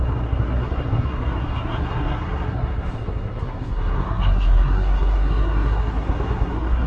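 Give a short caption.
Motorcycle engine running at low speed in dense traffic, with other motorbikes and trucks around.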